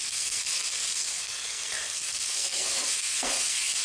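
Parboiled potato cubes hitting hot olive oil in a frying pan: a loud sizzle that starts suddenly and then runs on steadily, with one short knock a little before the end.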